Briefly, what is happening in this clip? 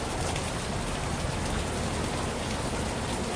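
Steady rain falling.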